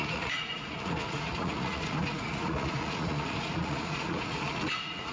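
Automatic batasa-making machine running with a steady mechanical rattle.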